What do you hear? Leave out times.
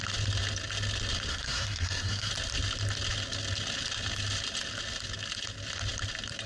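Storm wind rumbling and buffeting the microphone in gusts, with rain crackling and ticking on surfaces.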